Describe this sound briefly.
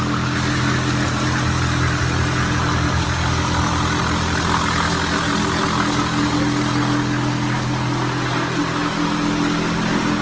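ROLL-STRIPPER RO-2 self-propelled floor stripper running steadily, its motor humming under a scraping rush as the blade lifts cork granulate underlay off the floor and rolls it up.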